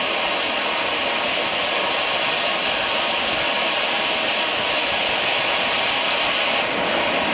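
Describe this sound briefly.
A ground firework fountain spraying sparks with a steady hiss that grows gradually louder as the fountain builds.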